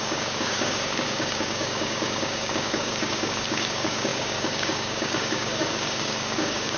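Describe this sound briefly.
Steady outdoor background hiss with a faint low rumble underneath, and no distinct event.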